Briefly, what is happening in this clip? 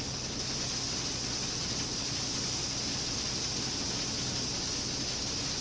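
Claas Matador Standard combine harvester running steadily while cutting and threshing triticale, heard from the driver's platform: a steady engine tone over a dense, even rattle of the working machine.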